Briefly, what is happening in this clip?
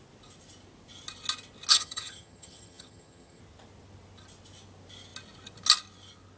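Light metallic clicks and clinks from the brass-and-steel balance mechanism of a model Murday electric balance-wheel clock, irregularly spaced.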